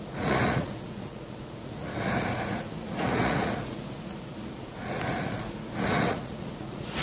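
Soft, rhythmic breathing close to the microphone, a breath every second or two, over a steady low rumble.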